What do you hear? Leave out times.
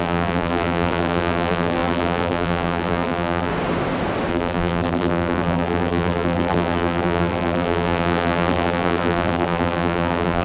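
Ocean surf breaking and washing up on a sandy beach.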